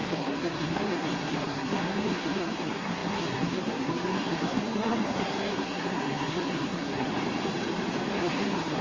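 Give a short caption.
Freight train of covered hopper cars rolling past, with a steady rumble and clatter of steel wheels on rail that keeps up without a break.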